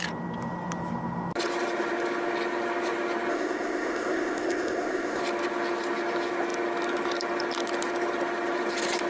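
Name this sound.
hum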